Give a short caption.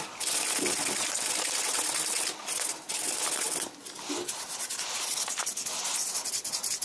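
A small bone needle blank being scraped and rubbed by hand with sandpaper.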